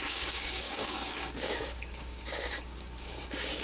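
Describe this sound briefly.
Slurping of glass noodles and broth from a beef bulgogi hot pot.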